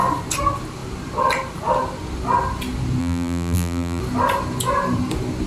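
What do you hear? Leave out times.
Close-up mouth sounds of people eating ripe apple mango slices.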